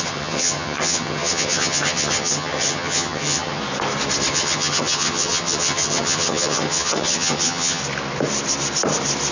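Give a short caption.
Brass-bristle hand brushes scrubbing wet saltillo terracotta tile in rapid back-and-forth strokes, with occasional sharp knocks of a brush against the tile, over a steady low hum. The scrubbing is stripping old sealer and whitewash out of the tile and grout.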